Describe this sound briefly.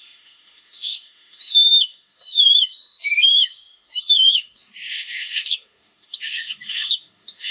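Eagle chicks calling in the nest: a series of high, thin whistled peeps that rise and fall in pitch.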